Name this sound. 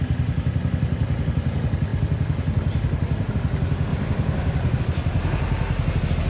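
diesel truck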